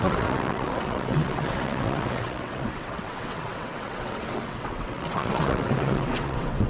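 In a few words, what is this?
ocean waves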